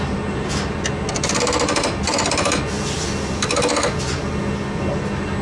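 A hand tool worked against a steel panel: three short bursts of rapid, even metallic clicking, a little over a second apart, over a faint steady hum.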